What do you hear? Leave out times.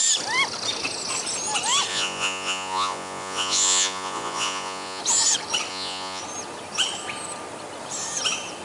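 Great grey owls calling at the nest.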